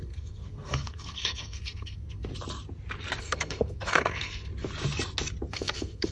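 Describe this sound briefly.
Cardstock being folded along its score lines and creased with a bone folder: faint scraping and rubbing of the folder and hands on the paper, with soft paper crinkles and a few light taps.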